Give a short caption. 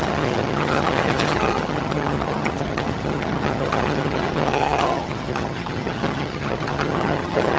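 Aftermath of a quarry blast: a steady, dense noise of rock debris falling and dust settling, with a few short voice-like cries.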